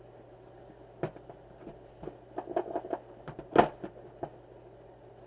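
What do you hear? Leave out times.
Cardboard graphics-card box handled on a hard plastic lid. A string of light taps and knocks sounds as the box slides out of its sleeve and is set down and turned.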